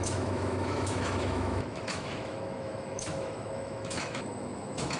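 Boilie-making machinery running: a dough mixer's deep hum for the first two seconds, then a steady whine with sharp clacks about once a second from the dough conveyor machine.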